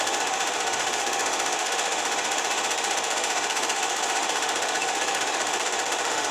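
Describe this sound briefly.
Home-movie film projector running: a steady, even mechanical whirr and clatter from the film-advance mechanism.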